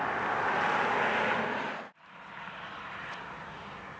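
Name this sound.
freight train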